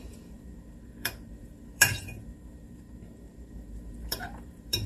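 A metal fork clinking a few times against a ceramic baking dish as it pokes boiled carrots to test whether they are done; the loudest clink comes about two seconds in.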